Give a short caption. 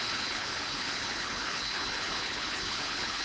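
Machinery of a puffed-snack twin-screw extrusion line running: a loud, steady mechanical noise with a thin high whine held on top of it.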